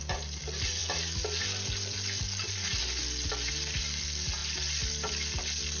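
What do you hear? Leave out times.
Whole spices (bay leaves, fennel seeds, cloves, cardamom and cinnamon) sizzling in hot ghee in a nonstick pot while a wooden spatula stirs them.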